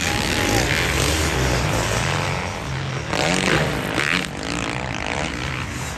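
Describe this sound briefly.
Motocross bike engines revving hard and easing off as the riders work the throttle around the track.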